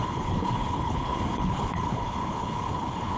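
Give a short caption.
Rushing whitewater of a river rapid with wind buffeting the microphone, a steady even roar of water noise under a thin steady hum.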